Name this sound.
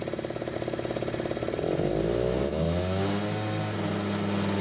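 scooter engine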